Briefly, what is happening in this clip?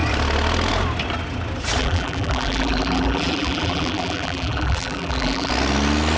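Trial truck's diesel engine labouring and revving in surges as the truck climbs through a deep ditch, its pitch rising with each surge. A high whine climbs with the revs and falls away after. Several sharp knocks are heard.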